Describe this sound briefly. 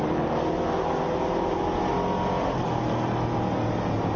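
Vintage dirt-track race car's carbureted engine heard from its own hood, running loud. Its pitch holds steady for the first part.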